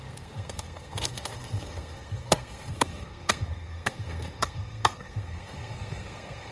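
Cabbage leaves being snapped off the plant by hand: a little leafy rustling, then six crisp snaps about half a second apart.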